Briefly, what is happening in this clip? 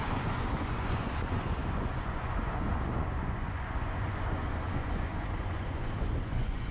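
Steady road and traffic noise heard from a moving vehicle.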